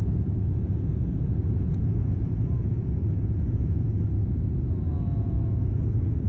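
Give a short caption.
Loud, steady low rumble inside the cabin of an Airbus A350-1000 during its takeoff roll and initial climb: its Rolls-Royce Trent XWB engines at takeoff thrust and the noise of the airframe.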